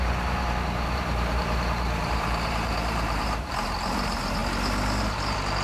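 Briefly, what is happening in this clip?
Classic John Deere 55-series tractors' six-cylinder diesel engines working steadily under load while pulling ploughs, their engine notes shifting slightly as the tractors move past.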